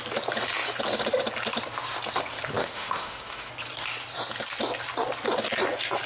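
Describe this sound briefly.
A pug chewing a carrot, with irregular crisp crunches.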